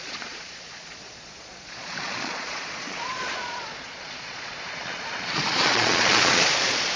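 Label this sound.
waves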